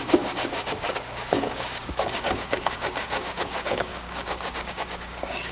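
Aluminium straight edge scraped across a damp sand-and-cement deck mud bed in quick repeated strokes, a gritty rasping as the mortar is screeded to slope toward the shower drain.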